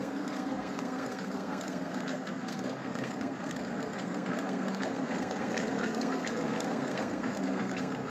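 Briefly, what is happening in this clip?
Old water-mill flat-belt drive running a generator: belts run over the pulleys with a steady low hum under a dense crackling clatter.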